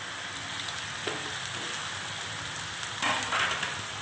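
Oil and ginger-garlic paste sizzling steadily in a frying pan as sliced mushrooms are pushed in by hand, with a louder burst of noise a little past three seconds in.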